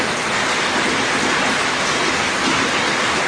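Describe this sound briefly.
A steady, even hiss with no distinct strokes or pauses.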